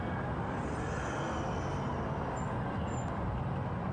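Steady, loud road traffic: cars and vans running past in dense city traffic.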